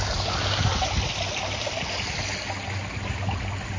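Water trickling and splashing steadily as a small pond waterfall spills over a stone lip into the pool below.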